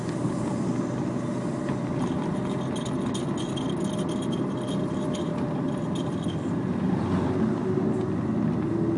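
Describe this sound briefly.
Car interior while driving on a country road: a steady low rumble of engine and tyres.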